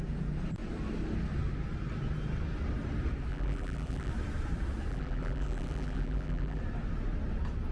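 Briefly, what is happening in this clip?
City street traffic running steadily, a constant low rumble with vehicle engines passing now and then.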